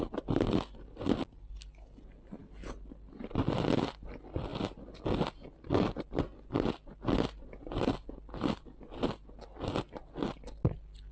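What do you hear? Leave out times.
Mouthfuls of crushed ice being bitten and chewed close to a clip-on microphone.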